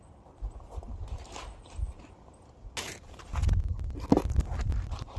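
Plastic ground sheeting rustling and crinkling as it is handled, with footsteps crunching on gravel: scattered short crackles, and a spell of low rumbling about three and a half seconds in.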